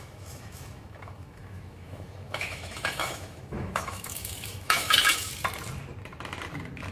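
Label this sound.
plastic toy pieces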